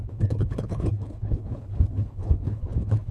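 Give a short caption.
Fingers scratching and squeezing a foam windscreen directly on a microphone: dense close crackling scratches over a low rumble.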